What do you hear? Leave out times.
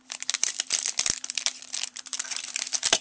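Cellophane candy-kit packets crinkling and rustling as they are handled and pulled out of a cardboard box, full of small crackles.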